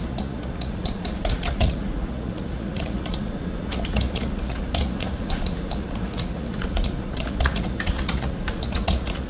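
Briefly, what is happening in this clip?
Computer keyboard keys tapped irregularly, a scattered clatter of short clicks that runs on and off.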